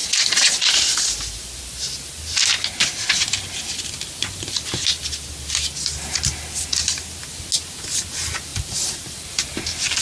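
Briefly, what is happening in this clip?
Origami paper being handled and folded by hand on a tabletop: irregular soft rustles, crinkles and brief crisp crease sounds as the sheets are pressed and slid.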